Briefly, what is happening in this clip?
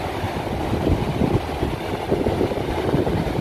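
Waves breaking on a sandy shore: a steady rushing noise with an uneven low rumble underneath.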